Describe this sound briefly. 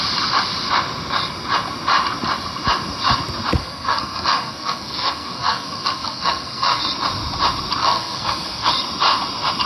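Model train rolling slowly past, its metal wheels clicking in a steady rhythm over the rail joints.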